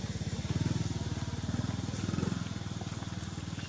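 A small engine running, with a rapid, even low pulse that swells slightly about a second in and again past two seconds.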